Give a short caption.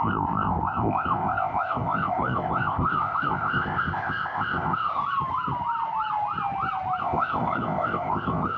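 Fire engine sirens on an emergency run, heard from inside the cab.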